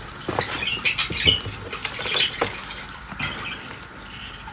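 Dubia roaches being handled and put back down: faint scratchy rustling with scattered light clicks.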